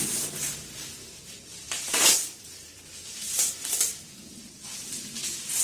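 Bubble wrap and a clear plastic bag crinkling and rustling as they are handled and pulled off a pool cue, in several short bursts, the loudest a little under two and a half seconds in.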